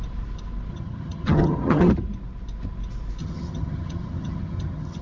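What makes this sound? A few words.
windshield wiper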